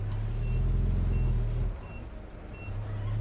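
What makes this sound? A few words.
bulldozer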